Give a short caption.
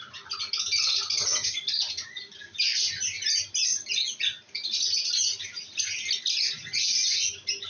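Lovebirds chattering: a continuous run of high-pitched, squeaky chirps and squawks in quick bouts with brief gaps.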